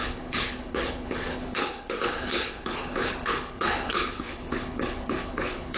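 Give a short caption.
Metal ice cream scoop clinking and scraping against a stainless steel mixing bowl while scooping batter out: a quick run of about twenty clinks.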